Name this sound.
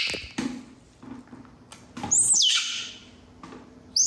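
monkey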